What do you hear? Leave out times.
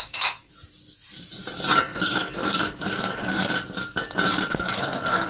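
Metal spoon stirring yogurt in a steel pot without a break, a quick steady run of scraping and clinking against the pot's sides, kept up so the curd won't split as it heats.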